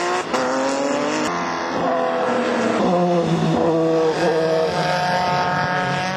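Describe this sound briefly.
Several race car engines at full revs passing on a circuit, overlapping, their pitch climbing steeply and dropping again and again as they accelerate and change gear.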